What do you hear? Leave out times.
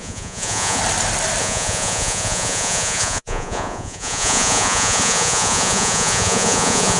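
Tap water running into a stainless steel sink and splashing onto papaya leaves being rinsed by hand in a plastic colander.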